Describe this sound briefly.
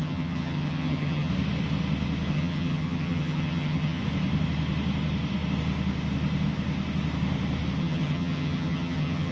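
Steady running noise inside a passenger train carriage travelling at speed: a low, even rumble of the wheels on the rails and the running gear.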